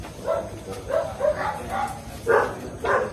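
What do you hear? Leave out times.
A dog barking and yipping in short, repeated calls.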